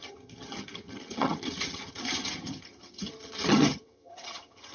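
Handling noises: rustling and knocks of things being picked up and moved, with one loud knock about three and a half seconds in.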